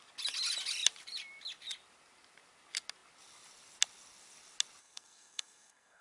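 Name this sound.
parakeet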